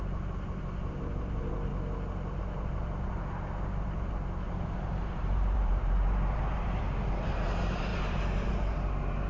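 A vehicle engine idling, heard from inside the truck cab as a steady low hum. A louder rushing sound rises and fades between about six and a half and eight and a half seconds in.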